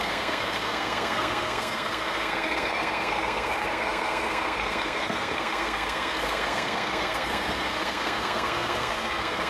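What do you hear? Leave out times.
Garbage truck engine running steadily at idle.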